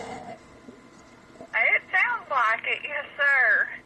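A woman's voice heard faintly over a telephone line, speaking in short phrases from about two seconds in, after a near-silent pause.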